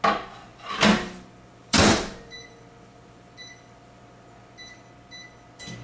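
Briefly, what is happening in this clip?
Over-the-range microwave oven being loaded and started to defrost.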